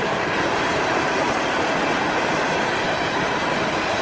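Empty steel coal hopper cars rolling past on the rails: a loud, steady rush and rattle of wheels on track, with faint ringing tones from the wheels.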